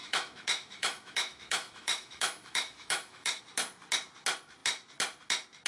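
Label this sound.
hammer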